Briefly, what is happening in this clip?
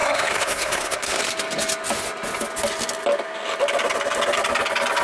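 Scissors cutting through brown pattern paper: irregular snips of the blades with the paper rustling and crinkling as it is handled.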